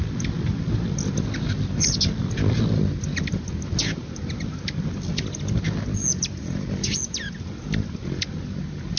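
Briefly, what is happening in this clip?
Several hummingbirds at a feeder giving many sharp, high chip calls and quick squeaky chatters.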